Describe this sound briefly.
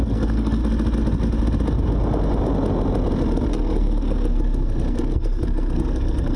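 Dirt bike engine running as the bike is ridden slowly, its pitch rising and falling with the throttle several times.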